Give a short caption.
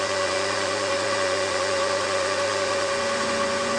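Milling machine spindle running, with an end mill cutting round the little end of a conrod on a rotary table.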